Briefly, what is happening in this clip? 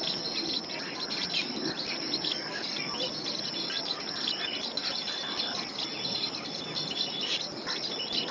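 Outdoor ambience of a steady, high-pitched insect chorus.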